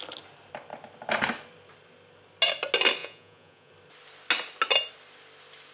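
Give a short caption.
Dry couscous poured from a glass clip-top jar into a glass bowl: a steady hiss of pouring grain.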